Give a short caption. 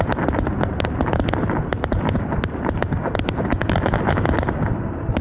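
Fireworks display.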